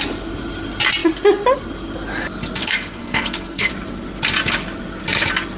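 Popcorn popping in oil in a covered metal pan: irregular sharp pops, with kernels ticking against the glass lid and the pan. The pops come in a quick cluster about one to one and a half seconds in.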